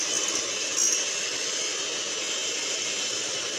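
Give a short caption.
Electric hand mixer running steadily, its twin beaters whipping egg whites as icing sugar is added gradually for a meringue-style glaze.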